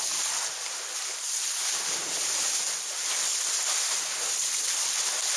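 Wind buffeting the microphone over water rushing along the hull of a Laser SB3 sportboat sailing downwind under spinnaker: a steady rushing noise that swells louder a few times.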